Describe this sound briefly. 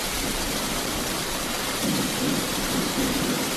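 Steady rain hissing.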